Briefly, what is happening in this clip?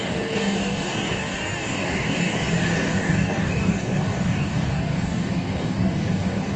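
Southeastern electric multiple unit running past close to the platform.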